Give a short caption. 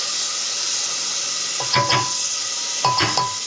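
Diced onions and garlic sizzling in hot oil in a stainless steel saucepan, stirred with a silicone spatula that scrapes against the pan.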